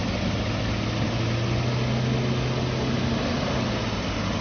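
Diesel engine of a loaded Isuzu Elf NMR truck running under load at steady revs as it climbs a muddy road and passes close by.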